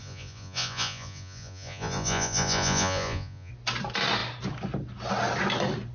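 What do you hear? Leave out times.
A spoon stirring spices into a pot of gumbo sauce: soft scraping and swishing.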